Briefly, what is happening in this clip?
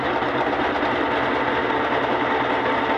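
Motor boat's engine running steadily under way, a fast even mechanical rattle.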